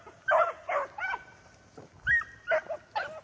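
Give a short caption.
A pack of dogs running a rabbit, giving repeated high yelping barks that overlap.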